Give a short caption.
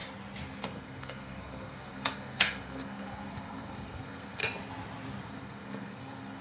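A wooden spatula tapping and knocking against a stainless steel pot as pork ribs are stirred in water: scattered sharp taps.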